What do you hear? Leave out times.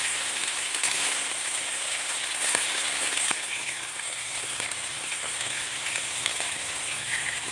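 Chicken pieces and vegetables sizzling on a stone slab heated over a wood fire, a steady hiss with occasional sharp crackles.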